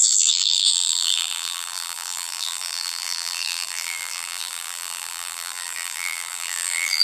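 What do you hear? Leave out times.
Birds singing, short bursts of high chirps and trills with quieter gaps between them.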